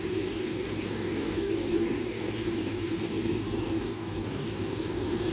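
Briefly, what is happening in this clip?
A tractor-powered wheat thresher running steadily under load as straw is fed into it. Its engine and threshing drum make one even, unbroken machine hum.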